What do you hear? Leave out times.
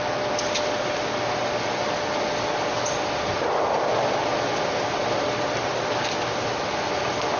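Insects droning steadily at a high, even pitch, with a few sharp clicks and short high chirps scattered through.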